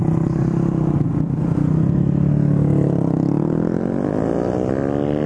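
Honda Grom's small single-cylinder engine through an aftermarket full exhaust, running steadily at first, then revving up over a couple of seconds and dropping sharply near the end.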